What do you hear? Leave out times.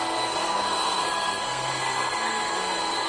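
Electric car air pump running steadily with a constant whine, blowing air into an inflatable car air mattress as it fills.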